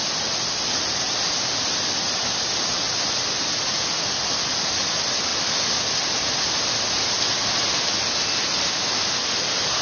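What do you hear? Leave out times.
Fountain jets and an artificial waterfall sheeting down a stone wall, giving a steady, even rush of splashing water.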